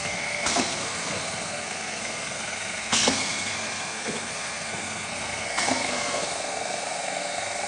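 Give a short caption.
Ice gel paste packaging machine running its bag-making cycle.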